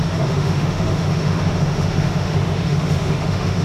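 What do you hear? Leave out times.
Motor yacht's inboard engines idling steadily, a low drone.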